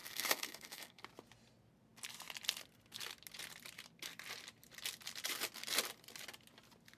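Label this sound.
card pack wrapper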